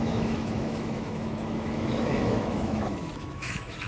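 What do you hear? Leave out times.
A Toyota Land Cruiser's 4.7-litre V8 running steadily at crawling speed, with the tyres working through snow.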